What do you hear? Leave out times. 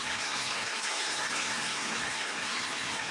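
Marinated masala fish pieces shallow-frying in hot oil in a frying pan: a steady sizzle with many fine crackles as more pieces are laid into the oil.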